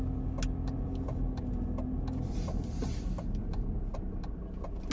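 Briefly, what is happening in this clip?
Car engine idling with a steady hum, heard from inside the car, with a regular light ticking.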